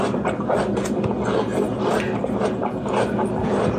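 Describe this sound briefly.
A person eating: biting and chewing food close to the microphone, with irregular small crunches and clicks.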